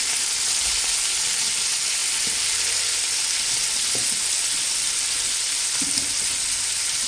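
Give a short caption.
Butter-marinated tiger prawns in their shells sizzling steadily on a hot pan, the butter melting out of the marinade and frying.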